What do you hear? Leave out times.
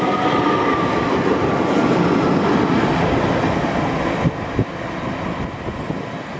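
LNER Class 801 Azuma high-speed train running through the station without stopping: the noise builds as it approaches.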